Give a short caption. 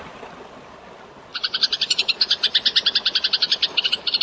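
Eurasian tree sparrows chattering in rapid, harsh runs of fighting calls, with running water mixed in underneath.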